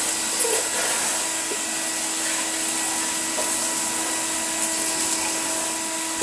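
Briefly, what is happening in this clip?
1988 Numatic Henry HVR200 cylinder vacuum cleaner running steadily with a motor whine, its hard-floor tool being pushed over a laminate floor.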